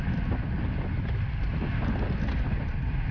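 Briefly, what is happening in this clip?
Steady, loud wind rushing over the microphone of a bike-mounted action camera at about 40 km/h, with road-tyre noise underneath and scattered faint ticks.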